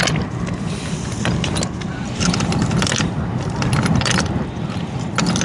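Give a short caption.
River pebbles clicking and clattering as hands work a nylon cast net on a stony bank.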